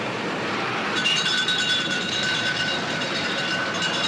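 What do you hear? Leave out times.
Heavy metalworking factory machinery: a loud, dense clatter of metal on metal.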